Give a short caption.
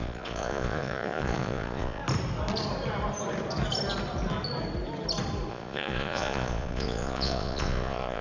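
A basketball bouncing on a hardwood gym floor during play, as repeated sharp knocks, over players' voices and chatter in a large echoing gym.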